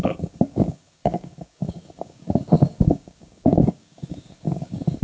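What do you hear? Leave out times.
Microphone handling noise: a string of irregular bumps, rubs and rumbles, with a few sharper knocks, as a corded microphone is worked out of the clip on its stand and taken in hand.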